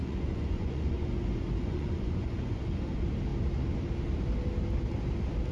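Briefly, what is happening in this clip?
Steady cabin noise of a Boeing 777-200LR airliner on approach.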